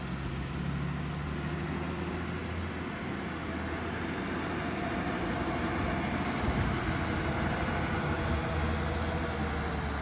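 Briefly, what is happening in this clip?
Heavy diesel engine of construction machinery running.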